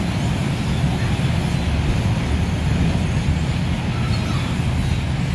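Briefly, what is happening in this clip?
Steady low outdoor rumble with a few faint, short bird calls scattered through it from a large flock flying overhead.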